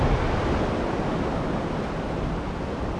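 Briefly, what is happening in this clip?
Sea waves washing onto a sandy beach, mixed with wind blowing on the microphone.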